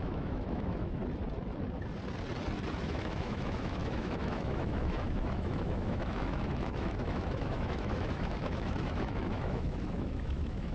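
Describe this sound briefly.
A de Havilland Gipsy Moth biplane's air-cooled four-cylinder Gipsy engine running, heard with heavy wind noise on a camera mounted outside the cockpit while the aircraft rolls over grass.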